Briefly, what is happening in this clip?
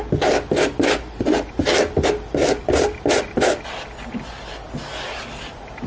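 Ceramic glaze slurry being pushed through a mesh sieve with a rubber rib.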